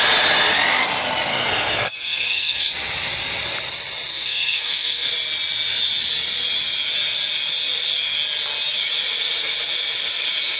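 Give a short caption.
Abrasive chop saw (cut-off machine) with a green abrasive wheel running and cutting steel pipe. It gives a steady whine that shifts in pitch.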